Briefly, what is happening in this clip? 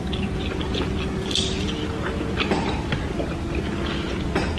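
Close-miked eating sounds: chewing and wet mouth and finger-licking smacks from people eating a seafood boil.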